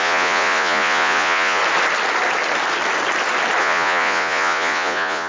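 Audience applauding at the end of a talk, a steady clapping that dies away right at the end.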